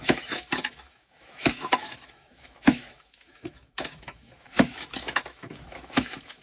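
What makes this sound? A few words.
pick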